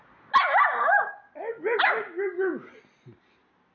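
American Staffordshire terrier puppy barking in two short runs of high, wavering barks. The first run starts about half a second in and the second about one and a half seconds in.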